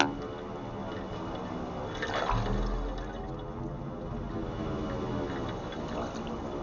metal pipes in the sea, Istanbul
recording of two metal pipes stuck in the sea on Bugazada.
22 February 2010, ~15:00